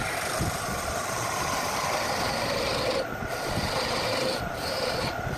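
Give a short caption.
A turning chisel cutting into a wood blank spinning on a lathe: a scraping hiss of shavings peeling off, in several cuts that break off and start again, over the steady hum of the lathe's electric motor.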